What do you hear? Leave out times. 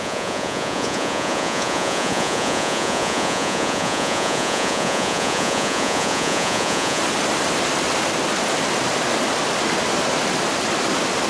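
Shallow mountain river rushing over stones and gravel riffles, a steady rush of water.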